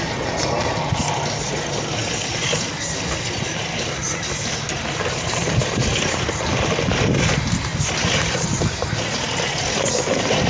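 RC rock crawler climbing slowly over loose rocks: a steady low drivetrain noise with occasional scrapes and knocks of tyres and chassis on stone, the clearest knock about seven seconds in.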